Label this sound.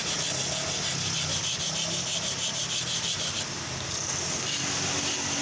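hand file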